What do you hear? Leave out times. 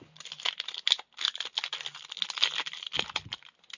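Foil wrapper of a Pokémon trading-card booster pack crinkling in the hands, a dense run of quick, sharp crackles as the pack is handled.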